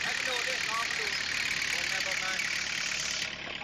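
A vehicle's engine running steadily while driving, under constant road noise, with short scattered bits of a voice over it.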